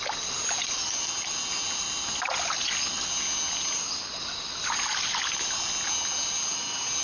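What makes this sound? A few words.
insects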